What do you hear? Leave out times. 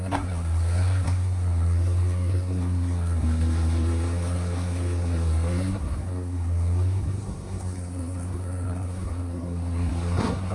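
Schield Bantam T35 cable excavator's LeRoi gasoline engine running steadily under digging load, with a few sharp metallic clanks from the cable gear and backhoe bucket.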